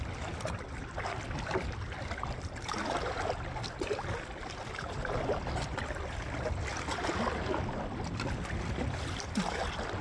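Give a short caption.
Water splashing and lapping against the plastic hull of an 11'7" Pelican sit-on-top kayak as it is paddled through choppy water, with a low rumble of wind on the microphone.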